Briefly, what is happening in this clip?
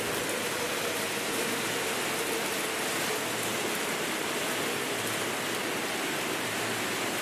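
Torrential cloudburst rain pouring steadily.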